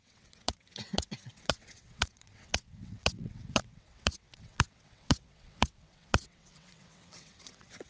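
A wooden stick jabbed repeatedly into hard, stony soil, digging: sharp knocks about two a second that stop about six seconds in.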